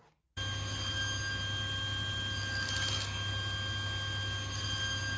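Table saw motor and blade spinning at a steady pitch, starting abruptly just under half a second in.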